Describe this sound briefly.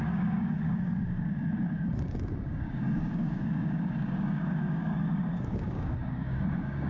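Motorcycle engine running under way, picked up by a camera mounted on the bike.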